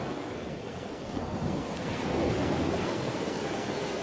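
Steady rush of ocean waves and wind, swelling a little in the middle and easing again.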